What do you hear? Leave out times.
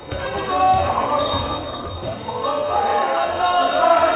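Basketball bouncing on a hardwood gym floor amid spectators' shouting in a large hall.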